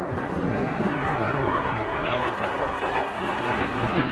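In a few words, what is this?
jet aircraft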